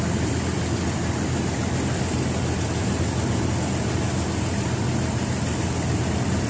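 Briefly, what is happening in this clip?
Excursion boat's engine running steadily under way, a loud, even low drone.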